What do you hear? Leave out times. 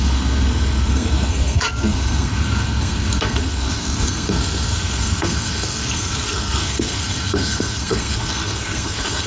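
Chopped onions with ginger and garlic sizzling in oil in a metal pan while a wooden spoon stirs them, scraping and knocking against the pan.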